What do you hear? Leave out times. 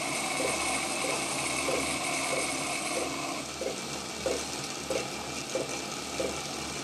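Wood lathe running.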